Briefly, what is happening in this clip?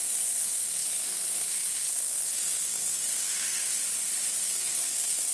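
Bodor T6 fiber laser tube cutter cutting carbon steel angle.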